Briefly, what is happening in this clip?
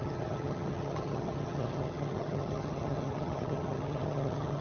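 Lorry cab interior while driving.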